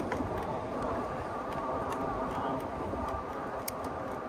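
Steady riding noise from a moving e-bike: wind and tyre rumble on the camera, with a few sharp clicks, several near the start and one about four seconds in.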